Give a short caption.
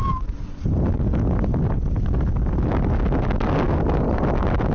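A person whistling a few short notes, one sliding up.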